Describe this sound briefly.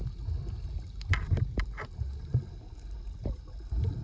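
Muffled underwater sound picked up by a submerged camera as a snorkeler swims: a low, churning rumble of water moving around the microphone, broken by many short clicks and bubbly pops.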